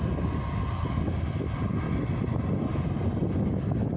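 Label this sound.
jet airliner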